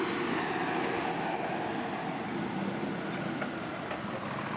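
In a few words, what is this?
train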